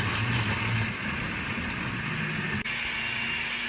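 Oster countertop blender running, its motor and blades churning a jar of leafy greens, aloe vera and prickly-pear cactus in coconut water into juice. It starts at once, runs steadily, and has a brief break about two and a half seconds in.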